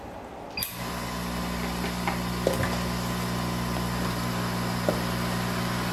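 A small electric fan motor on the workbench switches on about half a second in and runs steadily with a hum and a hiss, with a few faint ticks of tools on the board.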